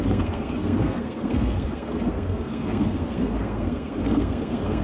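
Water splashing and sloshing around a kayak, an uneven watery noise with a low rumble underneath.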